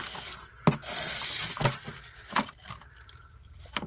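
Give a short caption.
Rustling and scraping inside a chicken-feed bin as it is searched by hand to catch a mouse, broken by several sharp knocks against the bin's sides.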